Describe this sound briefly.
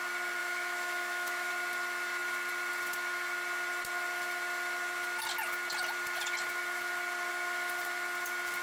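A steady machine-like hum holding several fixed pitches.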